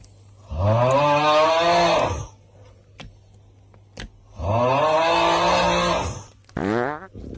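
Two long, drawn-out calls from a voice, each about a second and a half, rising in pitch at the start and dropping at the end, a few seconds apart. A short upward-sweeping squeal follows about six and a half seconds in.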